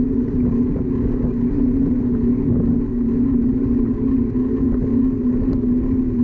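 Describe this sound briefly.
Wind rushing over the microphone of a camera riding along on a moving bicycle.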